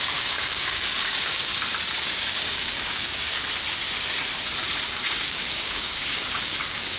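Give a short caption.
Running water from a shallow stone-lined channel: a steady rush with fine splashing and trickling throughout.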